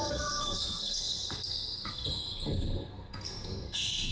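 Basketball game play on a hardwood gym floor: a string of ball bounces and footfalls about every half second, with high sneaker squeaks at the start and again near the end, in an echoing hall.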